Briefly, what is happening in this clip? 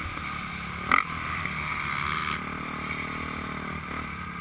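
Motocross dirt bike engine heard from the rider's helmet camera, revving up and dropping back as the throttle opens and closes, with rushing wind noise.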